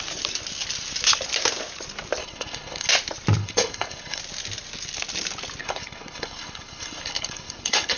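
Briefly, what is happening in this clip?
Plastic hamster exercise balls rolling about with a hamster running inside each, giving irregular sharp clicks and knocks as the balls bump into things.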